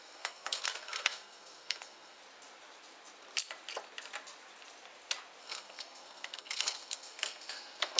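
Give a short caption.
Scattered metallic clicks, taps and clinks of hands and tools working at a small motorcycle engine's cylinder head during a spark plug change.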